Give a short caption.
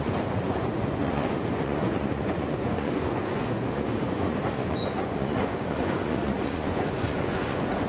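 New York City subway train pulling into a terminal station platform.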